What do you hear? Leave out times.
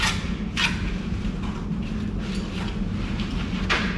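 A brick being set on its mortar bed.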